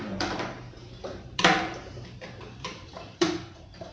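Hard plastic parts of a Pureit Classic water purifier being handled and fitted together: a handful of short knocks and clicks, the loudest a little over a second in.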